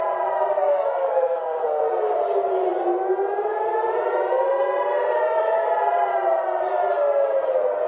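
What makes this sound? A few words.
air-raid siren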